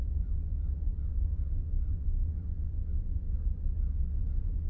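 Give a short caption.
Toyota Supra's engine idling with a steady low rumble, heard from inside the cabin.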